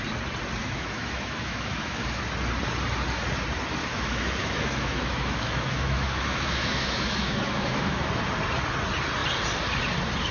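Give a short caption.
Steady rain falling, an even hiss of rain on surfaces with a few faint ticks of drops. A brief faint falling note sounds late on.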